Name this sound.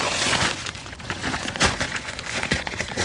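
mailer envelope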